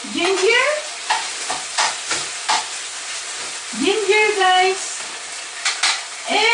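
Beef frying and sizzling in a pan on the stove as it is stirred, with a few sharp clinks of the utensil against the pan. A woman's voice cuts in several times in short snatches.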